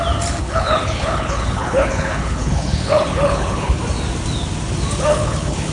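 Short bird calls repeating irregularly, about once or twice a second, over a low steady rumble.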